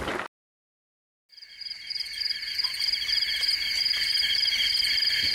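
Night chorus of crickets, a fast steady trill on several high pitches, fading in after about a second of silence and slowly growing louder.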